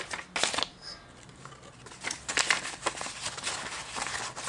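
Paper banknotes rustling and crinkling as a small stack of bills is handled and counted: a short burst near the start, then a run of quick rustles from about two seconds in.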